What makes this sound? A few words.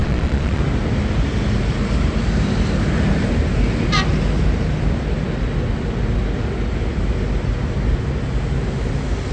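diesel locomotive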